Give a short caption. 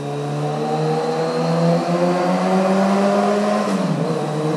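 Kawasaki Z900RS inline-four through an Akrapovič titanium slip-on with stainless header, heard on board under way.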